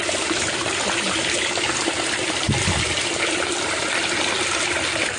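Shallow stream water trickling and flowing steadily, with a single short thump about two and a half seconds in.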